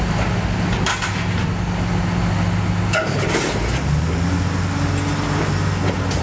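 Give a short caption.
Heavy tracked excavator's diesel engine working steadily under load.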